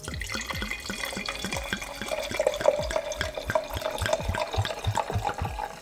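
Red wine glugging out of a glass bottle into a large wine glass: a steady splashing pour broken by repeated glugs as the glass fills.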